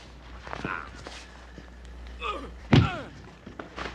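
A hard thud about three seconds in, the loudest sound here, with a man's voice crying out and falling in pitch around it; a fainter vocal sound comes about a second in.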